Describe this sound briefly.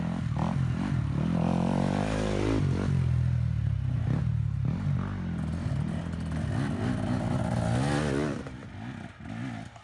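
Enduro dirt bikes riding past one after another on a rough woodland trail, their engines revving up and down with the throttle.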